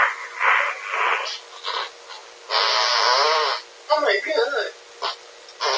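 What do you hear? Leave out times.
Speech picked up through a pet camera's narrow-band microphone, in short bursts.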